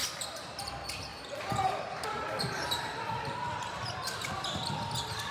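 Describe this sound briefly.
A basketball bouncing on a hardwood gym floor amid many voices of players and spectators, all echoing in a large hall.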